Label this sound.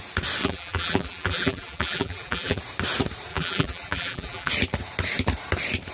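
air pump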